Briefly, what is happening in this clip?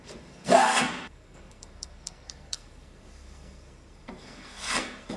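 Metal spokeshave cutting shavings from a wooden strip held in a vise, each push a rasping scrape of the blade through the wood.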